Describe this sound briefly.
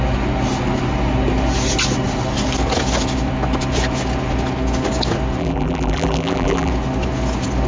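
Cardboard boxes being handled and stacked, with scattered knocks, thumps and scrapes as they are set down, over a steady machine hum from stockroom refrigeration.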